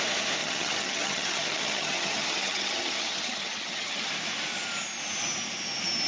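PST 600R model jet turbine running on the ground with a loud rushing hiss and a high whine. From about one and a half seconds in, the whine falls steadily in pitch as the turbine spools down.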